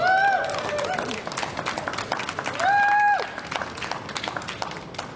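Audience clapping and cheering, with two high, held whoops, one at the start and one about three seconds in. The clapping thins out toward the end.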